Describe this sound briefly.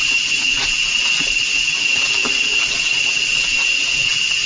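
Rainforest insects droning: a steady high-pitched whine over a fainter hiss.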